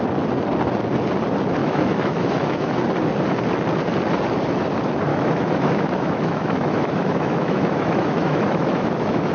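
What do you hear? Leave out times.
Steady wind rushing over the microphone of a camera moving along the track, with no engine note standing out.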